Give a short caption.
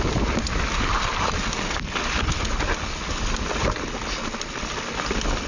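Mountain bike riding down a rough dirt trail: wind buffeting the microphone and tyres running over dirt and stones, with frequent short rattles and clicks from the bike over bumps.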